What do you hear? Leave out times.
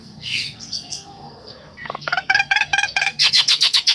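Female jalak nias (myna) calling.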